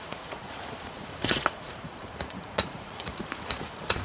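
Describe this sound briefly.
Irregular light knocks and crackles.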